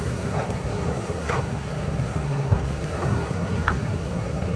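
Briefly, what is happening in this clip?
Kobelco excavator's diesel engine running steadily under working load.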